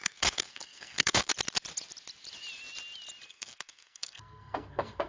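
Irregular clicks, taps and faint squeaks of hands working a plastic headlight housing into a pickup truck's front end. A little over three and a half seconds in, the sound changes abruptly to an even, fast knocking, about four or five knocks a second, over a low hum.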